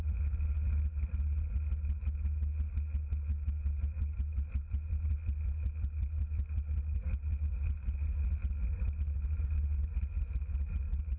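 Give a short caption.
Derny's small motor running steadily at speed, a constant low drone with a thin steady whine above it.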